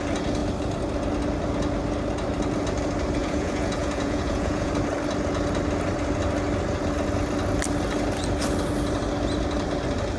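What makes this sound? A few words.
engine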